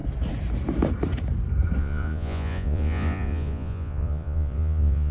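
Soft rubbing and scraping handling noises, scattered through, over a steady low hum.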